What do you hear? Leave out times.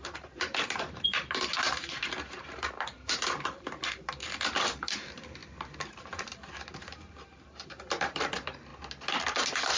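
Metal fork sawing and tearing through a thin, crumpled empty plastic water bottle: crackling, crinkling plastic and scraping clicks, in three spells with short pauses between.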